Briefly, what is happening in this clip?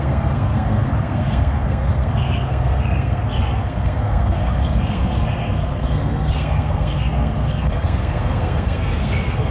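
Outdoor ambience: birds chirping in short bursts over a steady low rumble.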